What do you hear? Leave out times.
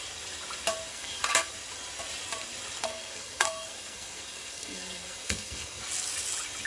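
A metal mesh strainer knocked against the rim of a rice cooker's inner pot, about eight sharp knocks at irregular intervals, each ringing briefly.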